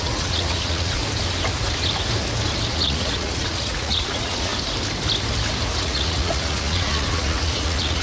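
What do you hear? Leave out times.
Steady rushing, water-like ambient noise with a low rumble underneath, dotted throughout with brief high chirps or ticks.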